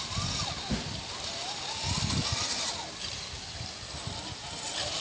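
Electric motors of RC scale crawler trucks whining, the pitch rising and falling again and again as the throttle is worked, with a light hiss from the drivetrain and tyres.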